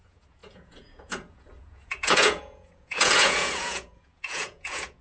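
A power tool running in short rattling bursts while the brake proportioning valve is taken off a Nissan Patrol Y61: two longer bursts near the middle and three short ones near the end.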